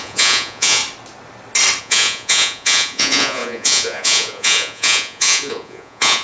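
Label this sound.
blacksmith hammer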